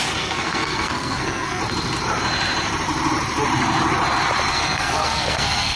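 Automated side-loader garbage truck's engine running steadily, with a thin, steady high whine over it.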